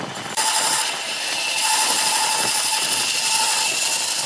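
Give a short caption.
Bandsaw running and its blade cutting through a thick block of wood, a continuous rasping saw noise over a steady motor whine.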